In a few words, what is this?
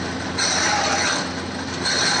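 drill press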